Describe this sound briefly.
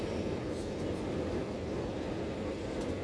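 Steady jet engine and airflow noise inside an airliner cabin, heard from a window seat beside the wing-mounted engine as the plane descends to land. It is an even low rush with no changes.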